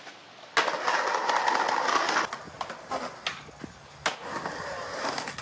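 Skateboard popped, then a hard impact about half a second in as it lands on a steel stair handrail, followed by a grinding scrape along the rail for about a second and a half. After that come wheels rolling and a few more sharp board clacks.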